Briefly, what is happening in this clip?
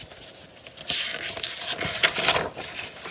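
Page of a large picture book being turned by hand.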